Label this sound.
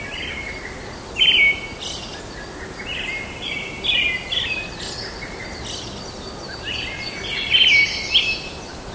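bird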